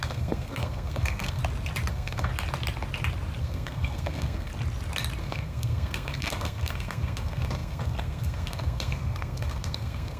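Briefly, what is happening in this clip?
A crowd of cats crunching dry kibble: many small, irregular crunches and clicks overlapping, over a steady low hum.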